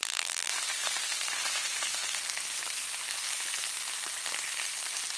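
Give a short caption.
Whole sea bass frying in a little oil on a hot plancha griddle: a steady sizzle with scattered small crackles.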